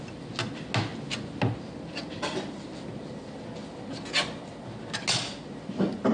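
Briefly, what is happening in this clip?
Scattered light taps, clicks and rustles of a cigar being hand-rolled: tobacco leaf handled, smoothed and pressed against the rolling board.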